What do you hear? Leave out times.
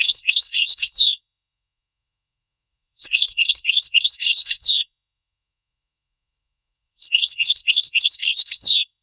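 Caged finch singing.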